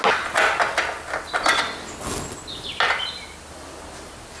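Small metal mounting brackets and bolts clicking and clinking as they are handled on a solar panel's surface: several sharp clicks in the first two seconds, another about three seconds in, then only faint handling.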